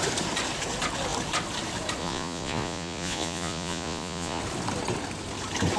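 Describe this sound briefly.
Water trickling and lapping around an amphibious pedal boat, with scattered light clicks.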